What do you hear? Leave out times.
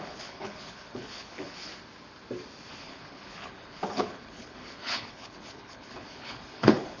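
Irregular scrapes and short knocks of a wooden tool working a clay pot clamped on a potter's wheel.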